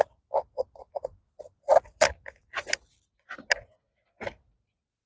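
Gloved hands working soil and transplanting bok choy seedlings from a metal bowl: about a dozen short, irregular clicks and scrapes.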